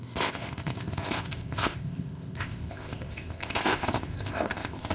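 Wrapper of a 2012 Gypsy Queen baseball card pack being torn open by hand: several sharp rips with crinkling, the loudest just before four seconds in.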